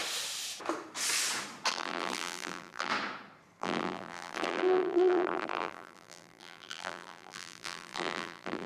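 Clunks and rattles of a Diggs Revol dog crate, a plastic frame with wire-mesh panels, being shifted and handled, with packing foam pulled out of it: a series of separate knocks and clatters.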